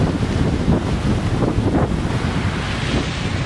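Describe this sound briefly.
Cars and an SUV driving through deep floodwater, their tyres throwing up heavy spray: a steady rush of splashing water over a low rumble.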